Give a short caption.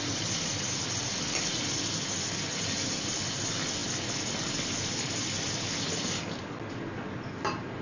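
Kitchen tap running water into a metal bowl of chopped banana flower as it is rinsed by hand.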